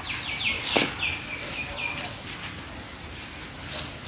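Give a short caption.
Steady high-pitched drone of insects.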